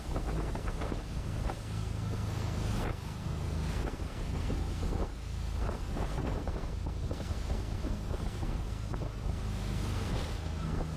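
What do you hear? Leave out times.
A 27 Albemarle Express sportfishing boat under way at speed on open sea. Its engine drones steadily, wind buffets the microphone, and water rushes and splashes against the hull in surges several times.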